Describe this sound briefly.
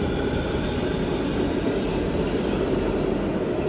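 R211A New York City subway train picking up speed, its propulsion giving a rising whine in several parallel pitches over the rumble of wheels on rail.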